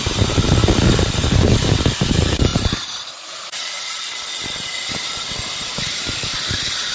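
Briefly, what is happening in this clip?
Electric angle grinder with a sanding disc running against the edge of a granite slab, a steady high whine and hiss.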